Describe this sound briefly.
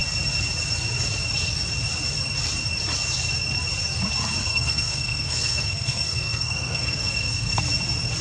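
Steady high-pitched insect drone, one unbroken held tone, over a low steady rumble.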